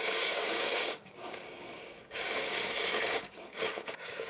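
Ramen noodles slurped from a bowl: two long, loud slurps of about a second each, then shorter slurps near the end.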